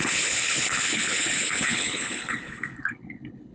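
Long draw on a rebuildable dripping atomizer fitted with clapton coils: a steady hiss of air through the airflow with the coils sizzling and crackling as they vaporise e-liquid, lasting about three seconds and ending with a few last pops.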